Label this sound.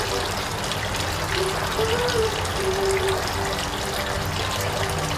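fountain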